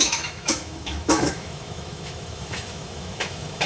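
A handful of light knocks and clicks from kitchen things being handled, the loudest a little over a second in, over a low steady hum.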